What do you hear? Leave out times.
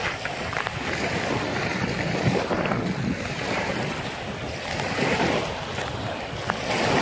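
Small waves breaking and washing up a pebbly beach.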